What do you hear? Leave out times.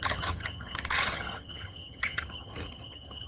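Close-up crunching and chewing of a crisp corn tostada topped with beans and sardines, bitten into and chewed.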